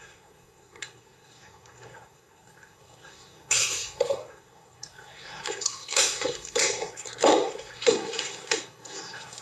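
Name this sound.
dough kneading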